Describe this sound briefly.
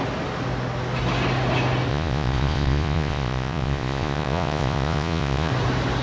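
A heavy machine's engine running steadily with a low, even drone, likely demolition machinery at work, with a few brief louder noisy surges over it.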